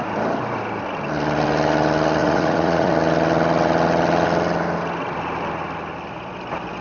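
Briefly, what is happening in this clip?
Subaru Sambar TT kei truck's four-cylinder engine, exhaust split into a dual muffler, heard from inside the cab with a deep burbling note.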